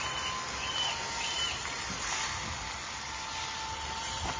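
Sausages sizzling on a barbecue grill, a steady high hiss, with three short high chirps in the first two seconds.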